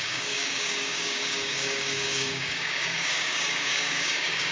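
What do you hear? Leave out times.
Angle grinder running steadily, scouring rust off a steel pipe with an abrasive attachment.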